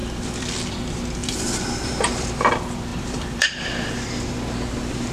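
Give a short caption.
Cable cutter shearing through a fiber rope at an electrical-tape wrap.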